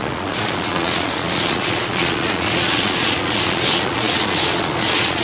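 A cloth rubbed back and forth across a chalkboard, wiping off chalk writing, in a run of repeated hissing strokes that begins about half a second in.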